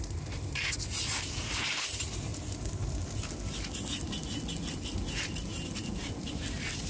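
Wood fire crackling and burning around a ram carcass, singeing its hide, with scattered sharp pops and crackles.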